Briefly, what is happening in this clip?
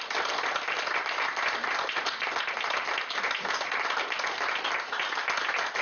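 Audience applauding.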